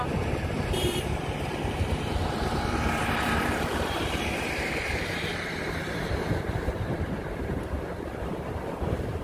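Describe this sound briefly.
Road and engine noise of a moving vehicle, a steady rumble throughout.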